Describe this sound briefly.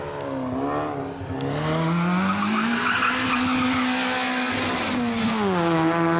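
Rally cars running hard on tarmac, one after another. Their engine notes repeatedly climb under acceleration and drop at each gear change and braking point, with tyres squealing.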